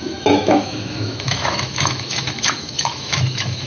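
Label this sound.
pouring water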